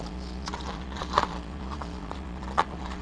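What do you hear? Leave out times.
Loose book pages being handled and stacked, with soft rustling and a few light taps, over a steady electrical mains hum.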